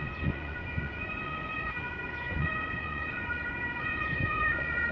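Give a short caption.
Emergency vehicle sirens sounding, several at once, with their tones overlapping.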